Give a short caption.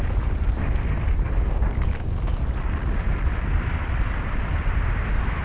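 Avalanche: a continuous rushing rumble with a deep low end.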